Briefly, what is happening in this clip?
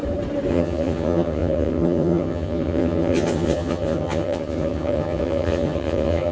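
SuperVia Série 700 electric train running at speed.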